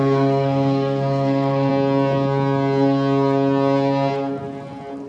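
Ship's horn of the German Navy sail training ship Gorch Fock sounding one long, steady, deep blast that starts abruptly, stops about four seconds in and dies away over the next second.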